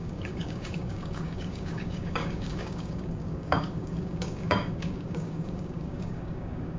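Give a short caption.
Ramen noodles and broth poured from a metal pan into a ceramic bowl, with a few sharp clinks against the bowl.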